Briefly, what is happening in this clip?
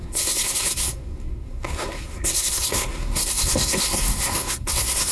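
A stiff hand brush scrubbing small rusty adjustable wrenches in a plastic bowl of Deox-C rust-remover solution, in quick back-and-forth strokes. The scrubbing comes in several bursts with short pauses, cleaning off dirt loosened by the soak.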